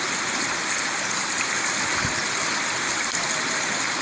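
Shallow river water flowing steadily over stones, an even rushing hiss. A single sharp click stands out about three seconds in.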